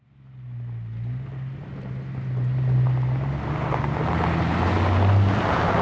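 A motor vehicle drawing nearer: a low engine rumble with a rising wash of road noise that grows steadily louder.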